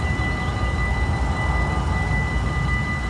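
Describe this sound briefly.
Level-crossing warning bell ringing steadily with the barriers down, a continuous high metallic ringing, over a low rumble.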